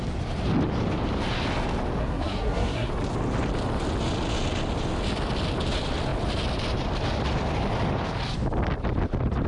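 Wind rushing over an action camera's microphone during a fast descent on snow, a steady low rumble. Over it comes the hiss of edges scraping and carving across packed snow, coming and going.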